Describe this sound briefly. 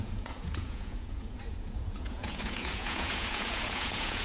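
Badminton rally.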